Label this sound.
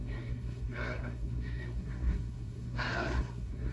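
breathing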